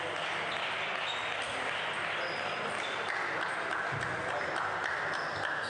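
Sports hall ambience during a table tennis match: the hollow clicks of celluloid balls off bats and tables, scattered through a steady hubbub of voices.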